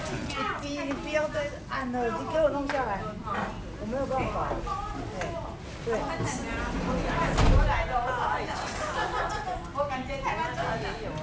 Guangming Rd., Fangyuan Township - Small village
On the streets of hamlet, Dialogue between people who live in a small village, Traffic Sound, Zoom H6